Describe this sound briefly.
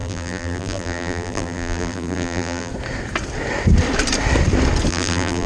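Mountain bike rolling along a wooden boardwalk, its tyres clicking over the plank joints.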